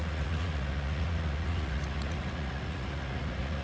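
1996 Cadillac Fleetwood Brougham's 5.7-litre 350 V8 idling, a low, even exhaust note with nothing unusual in it.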